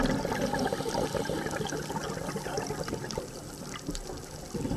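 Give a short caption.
Scuba diver's breathing heard underwater.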